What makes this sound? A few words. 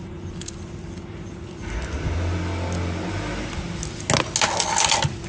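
collar tag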